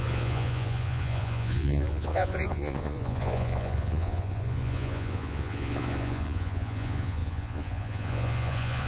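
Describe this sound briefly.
Polaris Sportsman quad bike (ATV) engine running at a steady speed while riding along a gravel track, a constant low drone with little change in pitch.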